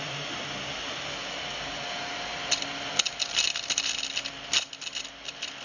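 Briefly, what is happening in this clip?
Ladybug-shaped mini desk vacuum switched on with a click, its small motor running with a steady whirring hiss.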